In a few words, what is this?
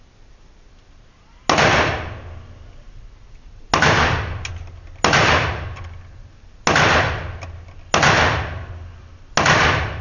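rifle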